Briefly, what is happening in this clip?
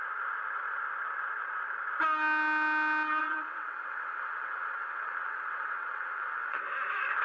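Sound decoder in a Hornby Class 153 Sprinter model sounding the unit's horn.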